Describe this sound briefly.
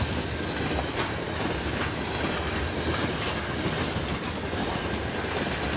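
Loaded covered hopper cars of a potash freight train rolling past: a steady rumble of steel wheels and a clickety-clack over rail joints.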